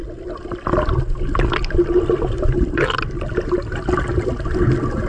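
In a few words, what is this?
water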